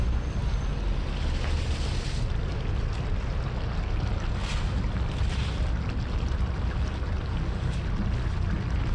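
A steady low rumble with short swells of hiss, a few times, as soaked rice is tipped from a metal basin onto the boiling carrot-and-meat base of plov in a large kazan.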